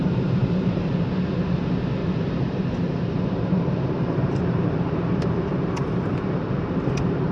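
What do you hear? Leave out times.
Steady mechanical noise of an automatic car wash, heard from inside the car as it rolls out.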